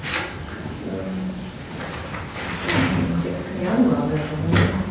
Berlin Kreuzberg Schlesische Str. - pediatrist
at the pediatrist, waiting room ambience
(tech note: olympus ls-5)